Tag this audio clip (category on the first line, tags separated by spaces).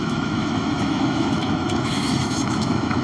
Sound effects > Vehicles
tram vehicle